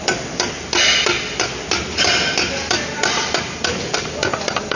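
Hammer tapping the reverse gear pin into place in a Mercedes G221 truck gearbox housing: a run of sharp blows, about three a second, coming quicker near the end.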